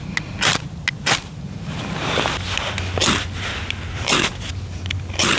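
Steel striker scraped down a ferrocerium rod over a pile of wood shavings: about ten short, sharp scrapes at irregular intervals, throwing sparks to light the tinder.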